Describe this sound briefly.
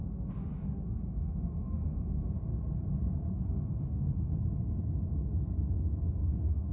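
Diesel freight train approaching and passing, led by GE ET44C4, ES44C4 and Dash 9-44CW locomotives: a deep engine rumble that grows steadily louder.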